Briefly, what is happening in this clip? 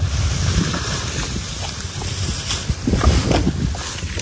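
Dry bamboo stalks and branches rustling, scraping and snapping as they are pulled off a brush pile.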